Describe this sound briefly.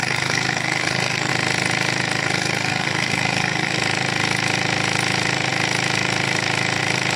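Wiggers Stiwi2 Stirling engine running steadily at speed, a constant mechanical running noise with a steady hum.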